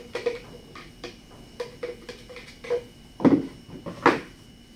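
Plastic pipe fittings being handled and set down on a workbench: a run of light clicks and knocks, with two louder knocks about three seconds in and a second later.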